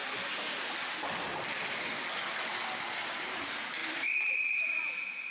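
Ice hockey referee's whistle: one long, steady blast that starts about three and a half seconds in and signals a stoppage of play. Before it there is a loud, even rushing noise.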